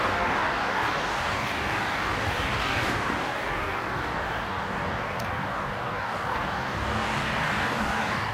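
Steady rush of road traffic noise heard outdoors, fading out near the end.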